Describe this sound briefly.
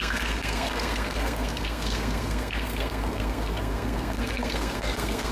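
Flour-battered pig's trotters deep-frying in a saucepan of hot oil: a steady sizzle with scattered small crackles, the oil not spitting.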